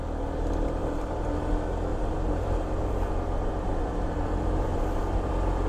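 Honda ADV150 scooter riding at a steady pace: wind rushing over the rider's microphone with the single-cylinder engine running underneath, fading in at the start and then holding steady.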